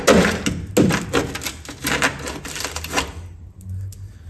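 Rusted sheet steel of a Daihatsu Fourtrak sill being torn apart by hand: a quick, irregular run of sharp cracks and snaps that stops about three seconds in. The sill is rotten through underneath.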